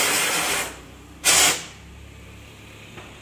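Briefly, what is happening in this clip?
Teddy bear stuffing machine blowing fibre fill with compressed air. It gives loud hissing blasts.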